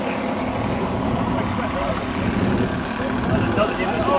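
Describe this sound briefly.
Radio-controlled model aircraft engine buzzing overhead.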